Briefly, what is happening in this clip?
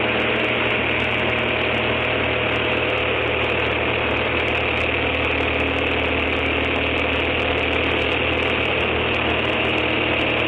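Light aircraft's engine and propeller droning steadily, heard from inside the cabin.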